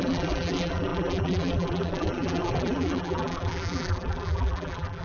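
Ballast train's loaded hopper cars rolling past, a loud rumble of steel wheels on the rails. The sound eases off over the last couple of seconds as the end of the train goes by.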